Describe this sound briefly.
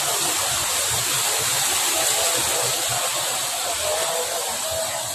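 Steady rush of water at a spring-fed pool, an even noise with a faint high hiss above it.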